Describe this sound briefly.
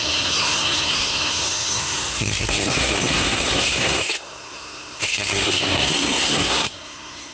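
Handheld angle grinder with a cut-off disc running and cutting through the steel wires of a wire-mesh cable tray.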